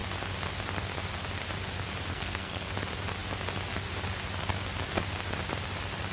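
Surface noise of an old optical film soundtrack: a steady hiss with a low mains-like hum and scattered faint crackles. One click is a little louder about four and a half seconds in.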